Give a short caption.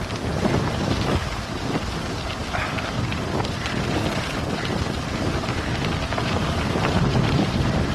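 Wind buffeting the microphone of a bike-mounted 360 camera at descending speed, a steady loud rush, with the crackle and rattle of cyclocross bike tyres rolling over loose gravel.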